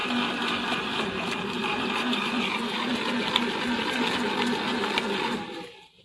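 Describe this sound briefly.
Steady whirring of a small electric motor spinning a watermelon on a homemade lathe-like spindle rig, with a constant low hum.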